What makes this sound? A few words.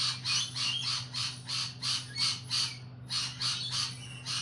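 lorikeet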